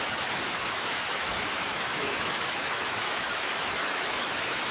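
A steady, even hiss of background noise, rain-like, with no speech and no change in level.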